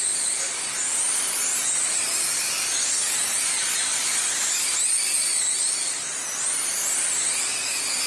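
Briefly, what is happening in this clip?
Several 1/10-scale electric RC sprint cars racing on a dirt oval, their electric motors giving a high whine that rises and falls in pitch as they speed up and slow through the laps, over a steady noisy background.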